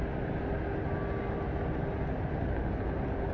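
Steady rushing noise of floodwater and rain, with a deep, even rumble underneath.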